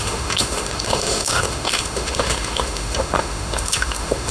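Close-miked chewing of a mouthful of salad: soft, wet mouth clicks and smacks at irregular intervals.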